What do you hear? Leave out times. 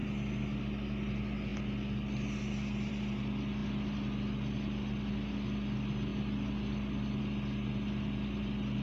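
Steady hum of a Royal Vendors RVCC 550-6 refrigerated soda vending machine running, with two constant low tones.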